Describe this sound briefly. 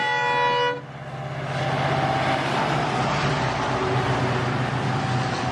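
Two EMD WDG4-class diesel locomotives, with two-stroke V16 engines, approach hauling a goods train, the engines running with a low drone.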